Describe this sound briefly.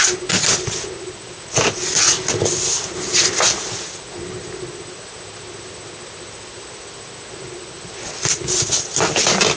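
Quarter-inch double-sided tape being pulled off its roll and pressed along the edges of a sheet of cardstock.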